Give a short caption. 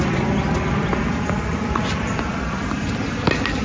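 Tennis ball struck by rackets in a rally.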